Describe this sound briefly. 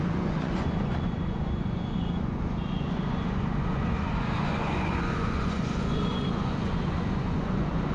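Motorcycle ride through traffic heard from a helmet-mounted camera: the bike's engine runs steadily under constant road and wind noise. Other vehicles' horns toot briefly several times.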